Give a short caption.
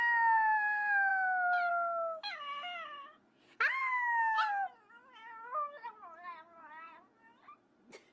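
Small Chihuahua howling. There are two long, high howls that slowly fall in pitch.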